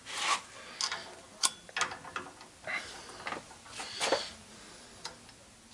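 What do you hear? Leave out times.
Scattered light metallic clicks and taps, irregularly spaced, from hand tools being handled as a torque angle gauge and wrench are fitted to a connecting-rod cap nut.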